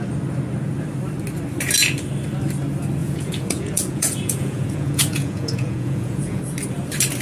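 Eggs knocked against the rim of a stainless steel bowl and cracked open: a run of sharp clicks and knocks, the loudest about one and a half seconds in, over a faint low hum.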